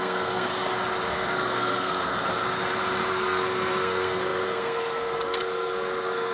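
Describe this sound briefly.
Fantom Fury upright vacuum cleaner running steadily, a constant motor hum with a high steady tone, as suction is drawn through its hose and wand along the carpet.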